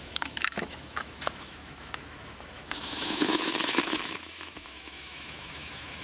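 A red butterfly firecracker: its lit fuse sputters and crackles for about three seconds. Then the firecracker burns with a loud, steady hiss.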